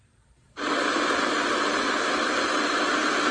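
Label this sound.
radio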